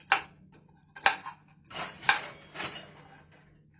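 A small metal spoon clinking and scraping against a nonstick frying pan in five or six short strokes, pressing on crisp roasted fox nuts (makhana) to break one open.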